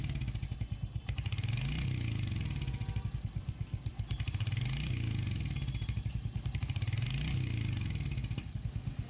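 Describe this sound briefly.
Royal Enfield Hunter 350's single-cylinder engine, heard close at the exhaust, revved in several throttle blips that rise and fall.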